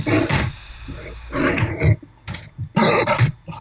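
A man's wordless vocal outbursts: a few short shouts with silent gaps between them.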